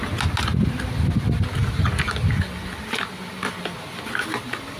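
Handling noise from a plastic braided-line spool and its cardboard packaging: irregular sharp clicks and taps, with some low rustling in the first couple of seconds.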